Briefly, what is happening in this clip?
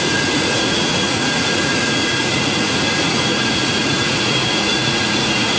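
Boeing 737 jet engines at taxi power: a steady high whine with several held tones over a rushing roar.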